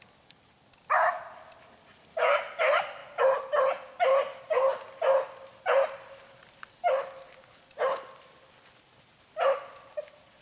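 A dog barking in a run of about a dozen short barks, quick together at first and then further apart. Each bark settles on the same pitch.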